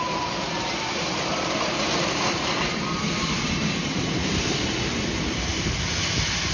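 Steam locomotive No. 22 moving slowly, its low rumble growing louder as it comes closer, with steam hissing from around its cylinders.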